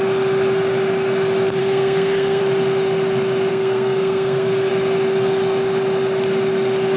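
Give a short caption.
Shop vac running steadily with a constant motor whine, sucking residual water and debris out of the dishwasher's sump through the drain-pump port.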